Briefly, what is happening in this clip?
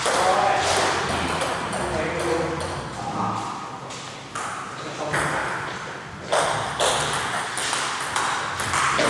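Table tennis rally: the ball clicking off the paddles and the table in a quick, steady run of hits, with short pauses between points.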